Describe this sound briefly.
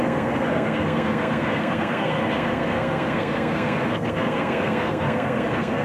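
F5 tornado's winds at close range: a loud, steady rushing noise with a high, wavering whistle over it.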